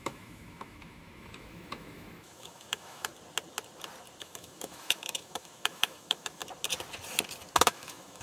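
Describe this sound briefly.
Plastic laptop case clips clicking and snapping as the keyboard deck is pried off the base with a plastic pry tool: a long run of small clicks, with two sharper snaps.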